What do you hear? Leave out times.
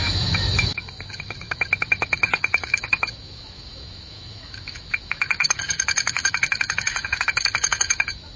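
Rapid light metallic tapping in three bursts, a metal tool driving a new bearing into a scooter's torque drive pulley.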